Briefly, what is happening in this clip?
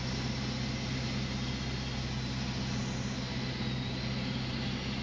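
Morane-Saulnier Rallye ST 100 light aircraft's piston engine and propeller, a steady, loud drone heard from inside the cockpit in cruise flight, with a constant hiss of airflow.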